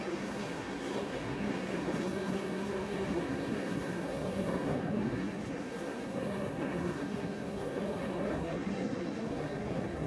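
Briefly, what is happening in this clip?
Freight train tank cars rolling across a steel trestle: a steady noise of steel wheels on rail, with a thin high wheel squeal coming and going.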